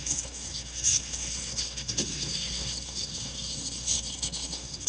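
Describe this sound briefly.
Satelec P5 Neutron piezoelectric ultrasonic scaler with a 10Z tip scaling calculus on a plastic typodont: a high-pitched buzzing, scraping hiss that swells and dips as the tip sweeps along the tooth. Contact with the typodont makes it louder than it would be on real teeth.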